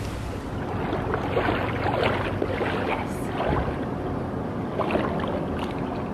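Water splashing and sloshing in irregular bursts, with a sharp click about two and a half seconds in.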